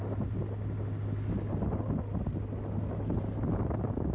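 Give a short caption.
Motorboat under way: the engine's steady low drone, with wind buffeting the microphone in gusts and water rushing past the hull.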